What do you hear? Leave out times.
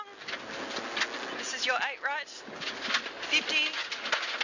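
Rally car engine heard from inside the cabin at full stage pace, its revs rising and dropping repeatedly with the gear changes, and gravel and stones rattling on the underbody.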